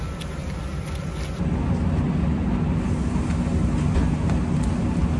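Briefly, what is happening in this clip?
Steady low machine hum with scattered light clicks as a nut driver works the band clamp of a no-hub rubber pipe coupling.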